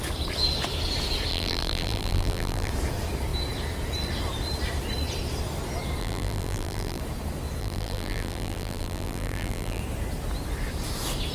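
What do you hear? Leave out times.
Pond-side outdoor ambience: a low wind rumble with scattered small-bird chirps and occasional duck quacks.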